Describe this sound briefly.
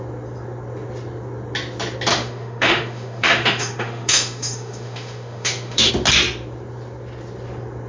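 Sharp metal clicks and clinks of a tub drain's trip-lever linkage rod and brass plunger being worked with pliers.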